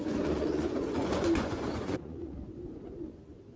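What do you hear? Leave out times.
Many pigeons cooing at once, a dense low murmur of overlapping coos.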